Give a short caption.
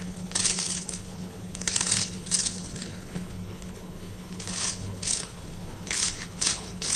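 A kitchen knife slicing through a bunch of fresh spinach held in the hand, a series of short, crisp cuts at an uneven pace, over a steady low hum.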